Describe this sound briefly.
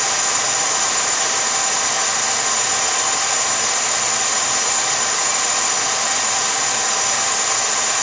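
8mm film projector running: a steady motor whirr with hiss and a few fixed tones, unchanging throughout.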